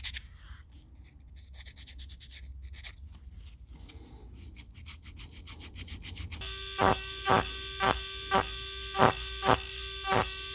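A fingertip rubbing thinned drywall spackle over the primed resin lure body with light, scratchy strokes. About six and a half seconds in, a much louder steady pitched tone with a regular beat of two to three strikes a second starts, runs for about four seconds, and cuts off suddenly.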